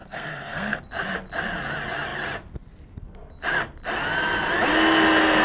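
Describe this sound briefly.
Xenon CDD 505 cordless drill driver driving a longer screw into hard wood without a pilot hole: several short bursts of the motor to start the screw, a pause.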